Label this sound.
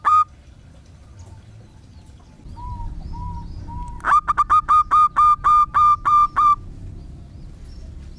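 zebra dove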